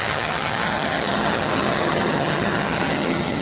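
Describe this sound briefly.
A passing vehicle.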